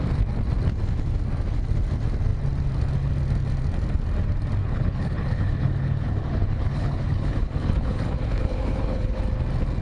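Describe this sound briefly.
Vehicle driving in traffic: a steady engine and road rumble.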